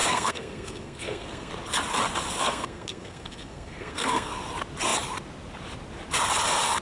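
Aerosol can of mosquito repellent spraying in about five short hissing bursts, each under a second.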